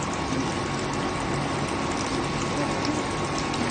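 Spring rolls deep-frying in hot oil: a steady sizzle with small crackles and pops as the oil bubbles around them. A faint steady hum runs underneath.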